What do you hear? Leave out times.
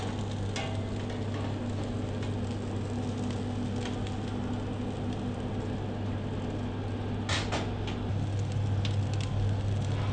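Grouper fillet sizzling on the grate of a charcoal oven over glowing coals, with scattered small crackles over a steady low hum.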